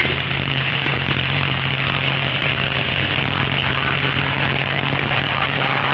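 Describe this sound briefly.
Steady low hum with hiss and scattered crackles from an old newsreel film soundtrack.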